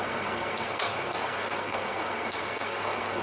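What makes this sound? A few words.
computer mouse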